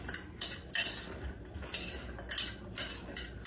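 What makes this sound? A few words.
stirring utensil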